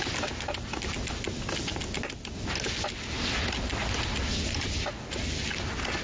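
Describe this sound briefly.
Hand socket ratchet clicking in quick runs as the bolts of a seal-installer plate on a Cat 3406 diesel's front are turned, with light metallic tool clinks. The plate presses in the front crankshaft oil seal.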